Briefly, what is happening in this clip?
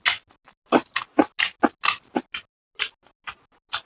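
Close-miked wet eating sounds of fish curry and rice eaten by hand.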